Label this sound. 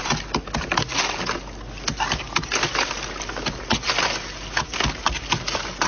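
freezer frost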